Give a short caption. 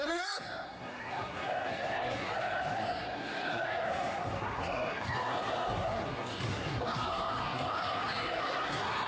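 Game sound in a gymnasium: players and spectators calling out continuously while a basketball is dribbled on the hardwood court.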